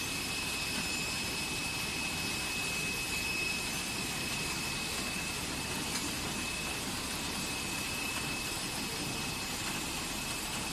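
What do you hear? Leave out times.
AGM separator enveloping machine for small battery plates running steadily on a factory floor.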